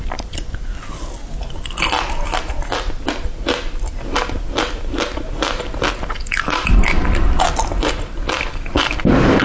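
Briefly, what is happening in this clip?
Frozen passion fruit juice ice being bitten and crunched, a dense run of sharp cracks and chewing.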